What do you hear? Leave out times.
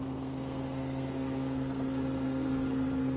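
Small outboard motor on a jon boat running steadily under way.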